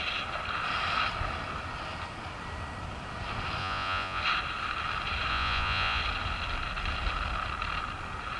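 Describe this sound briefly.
Airflow of paraglider flight.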